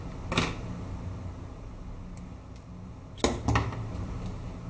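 Bench handling noises as a resistor's leads are worked by hand next to a circuit board: a few short clicks and knocks, two near the start and a louder pair about three and a half seconds in, over a steady low hum.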